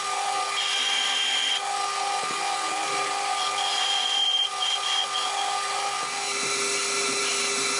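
Metal lathe running under cut, turning a 4140 steel bar: a steady machine whine from the lathe, with a higher singing tone that comes and goes several times as the tool cuts.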